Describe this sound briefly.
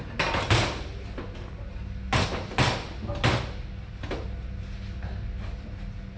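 A metal exhaust downpipe being handled and set in place.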